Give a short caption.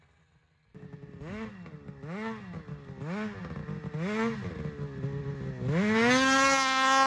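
Snowmobile engine revved hard again and again.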